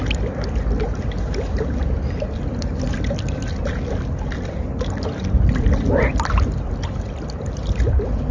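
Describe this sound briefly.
Choppy river water lapping and splashing against the bank and the branches at the water's edge.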